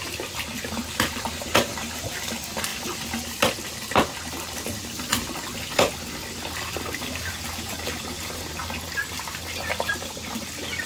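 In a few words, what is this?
knocks and water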